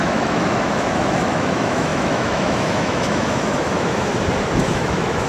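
Ocean surf, a steady wash of noise, with wind buffeting the microphone.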